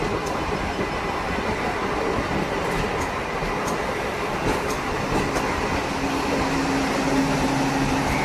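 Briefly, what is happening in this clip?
Indian Railways passenger coaches rolling past on the adjacent track: a steady rumble of steel wheels on rail with occasional faint clicks.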